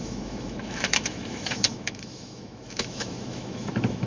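Car rolling slowly to a stop, its low road rumble dying away about one and a half seconds in, then several light clicks and rattles inside the cabin.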